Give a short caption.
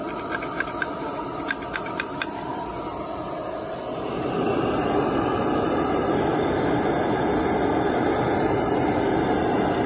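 A few sharp clicks of a metal tool scraping and tapping inside an ingot mould.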